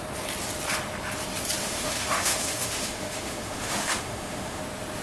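Plastic overhead-projector transparencies and paper being handled: soft rustling with a few light taps and clicks, the sharpest about three and a half seconds in, over a steady faint hum.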